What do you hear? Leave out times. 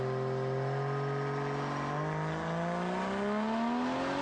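Turbocharged 2JZ straight-six in a Toyota 4Runner run hard on a chassis dyno. The engine pitch climbs, drops back sharply several times.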